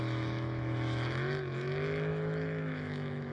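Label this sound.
jet boat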